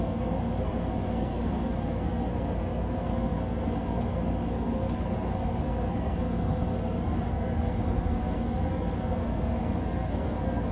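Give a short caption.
Steady machine hum made of several constant tones over a low rumble, unchanging throughout.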